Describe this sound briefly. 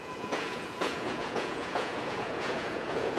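R188 subway train pulling out of an elevated station and running past at close range.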